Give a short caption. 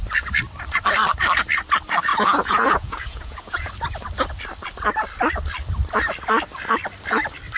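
A flock of ducks, Muscovies among them, pecking and nibbling at an apple: rapid runs of bill clicks and snaps.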